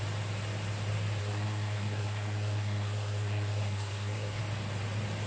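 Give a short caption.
A steady low hum from a room appliance.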